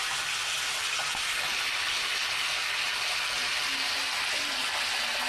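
Water running into a bathtub, a steady even hiss.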